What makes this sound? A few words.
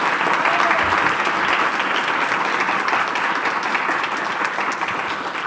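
applause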